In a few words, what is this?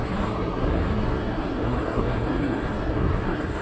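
car horn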